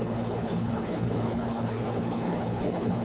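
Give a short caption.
Inside a JR 205 series electric train: a steady low hum with a noisy rumble.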